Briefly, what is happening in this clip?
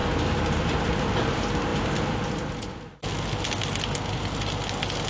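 Gas grill burners hissing under sausages that sizzle and crackle on the grates.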